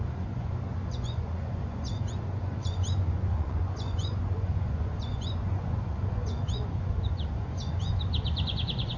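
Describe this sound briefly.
American goldfinch calling: a string of short, high, sweeping chirps.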